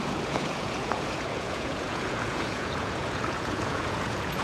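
Steady rushing noise of a river flowing over stones, with a couple of faint ticks about half a second and a second in.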